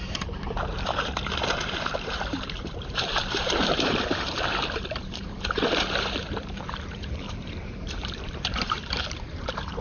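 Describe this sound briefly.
A hooked sea bass thrashing and splashing at the surface as it is reeled in.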